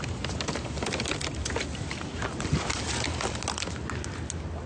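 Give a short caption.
Irregular sharp clicks, knocks and crinkles of a phone and belongings being handled while walking, with footsteps of sandals on a concrete path.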